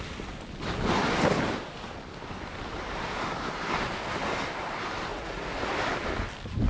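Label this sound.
skis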